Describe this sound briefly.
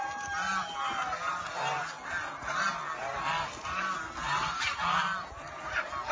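Hen sitting on her eggs, calling over and over in short pitched calls above a low, pulsing cluck.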